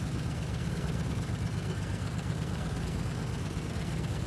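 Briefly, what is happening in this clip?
An engine idling steadily at an even speed throughout.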